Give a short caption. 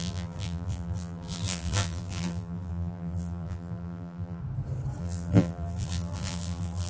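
Cardboard watch box being handled and opened by hand.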